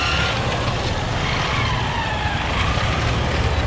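Busy street traffic: a steady rumble of motor vehicles, with faint higher sounds that glide up and down in pitch above it.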